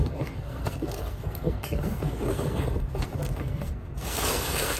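Hard plastic humidifier parts being handled, with small knocks, clicks and scrapes, then a steadier rustling hiss from about four seconds in.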